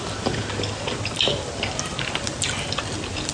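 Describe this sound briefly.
Close-miked chewing and biting of a buffalo chicken wing: quiet mouth clicks and small crunches scattered throughout.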